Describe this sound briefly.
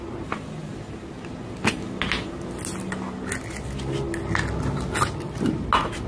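Small plastic slime container handled and worked open by fingers.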